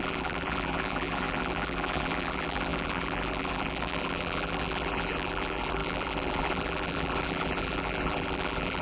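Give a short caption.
Diesel engine of a JCB 3DX backhoe loader running steadily.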